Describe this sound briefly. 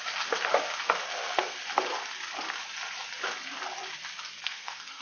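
Thick prawn curry sizzling in a nonstick pan as a spatula stirs it, with many small clicks and scrapes over a steady hiss.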